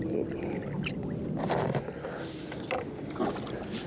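Water sloshing and lapping against the side of a small boat as a mulloway is released by hand, with a louder splash about one and a half seconds in and a few small knocks.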